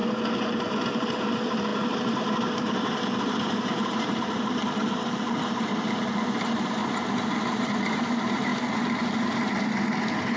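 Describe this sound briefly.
Diesel engine of a skid-steer loader running steadily with a constant drone.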